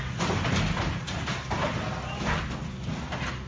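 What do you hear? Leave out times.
Excavator's diesel engine running with a steady low rumble, under irregular knocks and crunches as the machine breaks into the building's front.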